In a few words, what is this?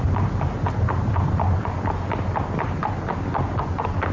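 horse hooves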